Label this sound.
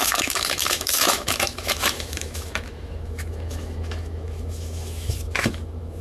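card pack wrapper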